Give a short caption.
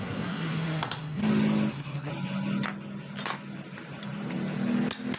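Hammer striking a steel punch to drive the leaking mechanical seal and worn shaft out of a motorcycle water pump housing (Yamaha Jupiter MX), with sharp metallic taps.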